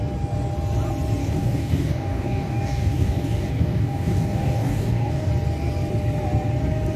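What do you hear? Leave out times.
Former Tokyo Metro 6000-series electric commuter train, set TM 6018, running past: a steady rumble of wheels on the rails with two steady high tones over it.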